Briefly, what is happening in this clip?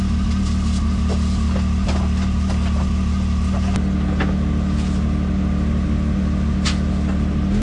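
Motor vehicle engine running steadily.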